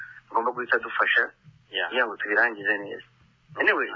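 Only speech: a voice talking in short phrases with pauses, over a faint steady low hum.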